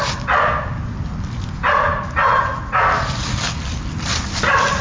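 Dogs barking, a string of about eight short barks, some coming in quick pairs.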